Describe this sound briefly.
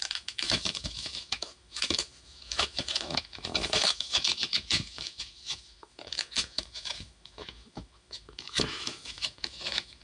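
Stiff clear plastic calendar sleeve crinkling and crackling, with irregular sharp clicks, as a calendar card is slid into it and fitted at the back.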